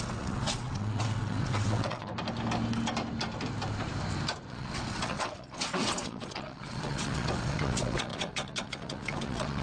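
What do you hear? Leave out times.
Yazoo riding mower's Honda engine idling steadily, with scattered metal clanks and rattles from the trailer hitch and safety chain being handled.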